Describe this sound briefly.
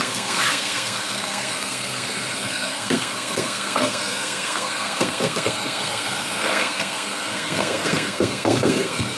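Small stick vacuum cleaner running steadily as it is pushed over a rug, with a few sharp knocks and clicks.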